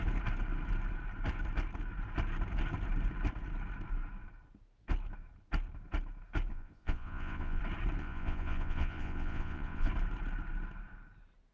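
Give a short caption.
Small toy RC car's electric motor whining as it drives, picked up by the camera riding on it, with a low rumble from its wheels on rubber playground surfacing. The motor stops and starts again several times, with clicks and knocks in the gaps.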